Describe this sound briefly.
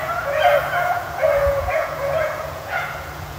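A pack of rabbit-hunting dogs bays faintly, running on the trail of a swamp rabbit.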